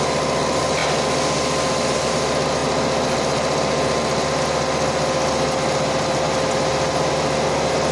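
Butler-Elga mill's milling head facing aluminium: a steady machining sound with a constant hum as the cutter peels off chips.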